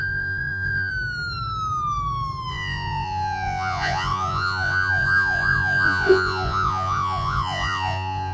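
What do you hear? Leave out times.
Recorded police siren played through a phone's speaker.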